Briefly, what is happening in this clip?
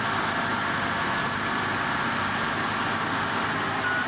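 AEC Mercury dump truck's diesel engine running as the loaded lorry moves slowly over rough ground.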